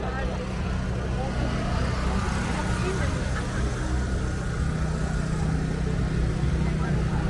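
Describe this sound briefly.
Crowd chatter from many people talking at once, over a steady low rumble.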